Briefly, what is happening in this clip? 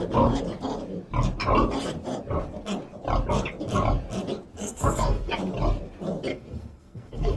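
Pietrain piglets squealing and grunting in rapid, dense calls as they are caught and held for iron injections.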